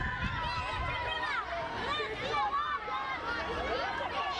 via Gramsci, Parabiago (Milan), ragazzi alluscita da scuola
Ragazzi alluscita dalle scuole medie, ultimo giorno di scuola